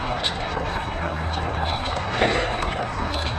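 Steady trickling water, with a few light clicks of clay LECA balls against a glass jar as a plant is worked into it.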